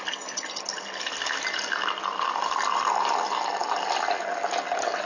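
Brewed coffee poured from a glass pour-over carafe into a ceramic mug: a steady stream of liquid splashing as the mug fills.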